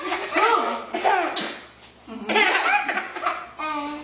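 A baby laughing hard in two bouts, the second starting a little over two seconds in.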